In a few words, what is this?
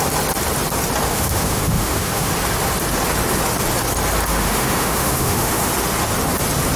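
rain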